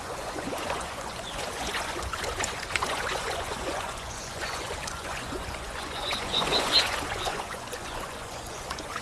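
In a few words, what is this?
water lapping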